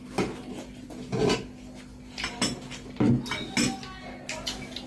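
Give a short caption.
Clinks and taps of steel plates and a spoon while eating by hand, about half a dozen sharp knocks with a short metallic ring.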